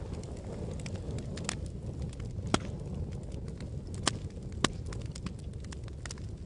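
A fire burning with a steady low rumble and constant small crackles, with three sharper pops in the middle.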